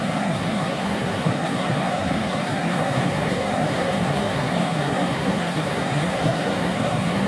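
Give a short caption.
John Deere S780 combine harvesting corn.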